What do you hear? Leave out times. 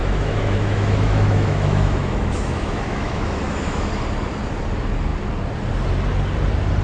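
City avenue traffic.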